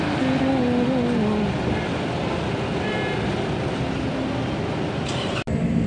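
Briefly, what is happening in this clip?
A light truck's engine running as it pulls away.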